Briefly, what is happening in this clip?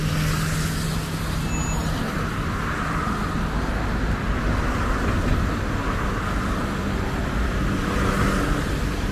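Road traffic passing steadily.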